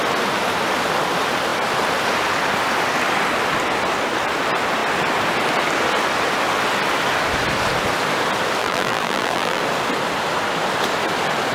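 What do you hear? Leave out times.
Whitewater rapids of the Emory River: fast water rushing over rocks in a steady, even roar.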